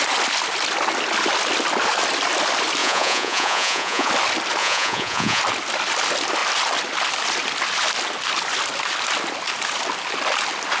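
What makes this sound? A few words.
floodwater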